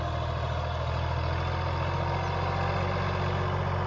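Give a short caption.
Massey Ferguson 260's turbo diesel engine running steadily while the tractor pulls a 16-plate disc harrow through the soil.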